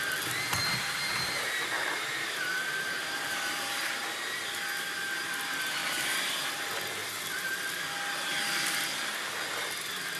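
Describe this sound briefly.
Stick vacuum running on a shag rug, its motor pitch shifting slightly with each back-and-forth stroke. Scattered small crackles and rattles come from grains of rice being sucked up through the floor head.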